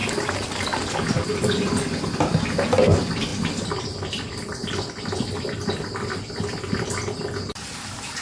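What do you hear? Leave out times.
Mushroom rendang bubbling and spattering as it simmers and reduces in a wok, stirred with a spatula.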